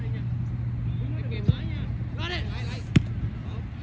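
Two sharp thuds of a soccer ball being kicked, about a second and a half apart, the second louder, over distant shouts of players and a steady low hum.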